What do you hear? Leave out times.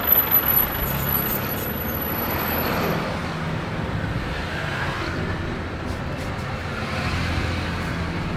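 Road traffic: the steady running of vehicle engines passing and idling on a street.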